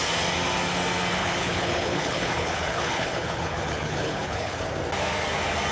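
Several racing snowmobiles' two-stroke engines running together as a steady engine drone.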